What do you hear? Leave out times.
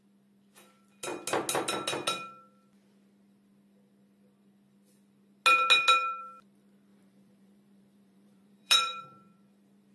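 A mesh strainer rapped against the rim of a glass mixing bowl.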